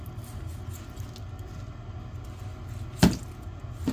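A knife cutting a grilled ribeye away from its bone on a plastic cutting board, with one sharp knock of the blade against the board about three seconds in and a lighter one near the end, over a low steady hum.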